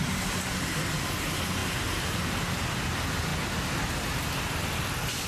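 Steady road traffic noise: a continuous haze of passing vehicles.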